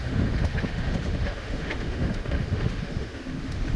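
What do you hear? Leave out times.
Wind buffeting an action camera's microphone as a mountain bike rides downhill on a dry dirt and gravel trail, with tyres crunching and frequent clicks and knocks from the bike rattling over bumps.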